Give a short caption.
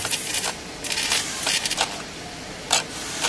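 Electrospark (EDM) coating torch of an SZ-BF100 tungsten carbide coating machine sparking against a stainless steel plate.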